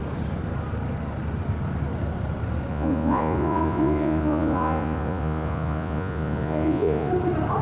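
Compact tractor engine running steadily as it tows a float; from about three seconds in, people's voices join over it.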